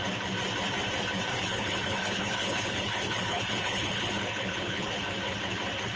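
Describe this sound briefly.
Steady mechanical hum, engine-like, running evenly without change.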